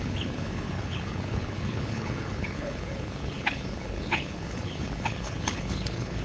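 Chickens clucking faintly, a handful of short clucks scattered through the second half over a quiet outdoor background.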